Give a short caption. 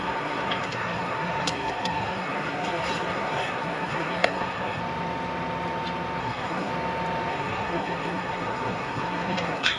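John Deere 8235R tractor idling with a steady hum and whine, while a few sharp metal clinks come from a wrench and knife on a strip-till row unit during a knife change.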